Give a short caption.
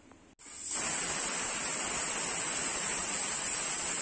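Stovetop pressure cooker whistling.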